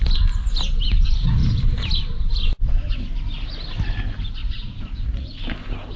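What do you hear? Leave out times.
Outdoor farmyard ambience: many small birds chirping without a break, with chickens clucking now and then.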